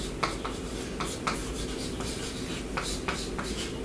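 Chalk writing on a chalkboard: a string of short, irregular scratching strokes as letters are written out.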